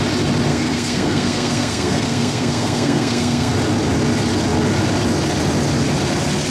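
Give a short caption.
Loaded coal train rolling past: a steady rumble of steel wheels on rail under the heavy hopper cars.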